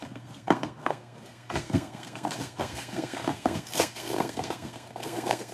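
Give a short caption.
Cardboard box and packaging being handled up close: irregular rustling and crinkling with many small knocks and scrapes as things inside are shifted about.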